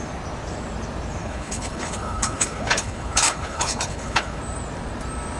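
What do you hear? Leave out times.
A low steady background.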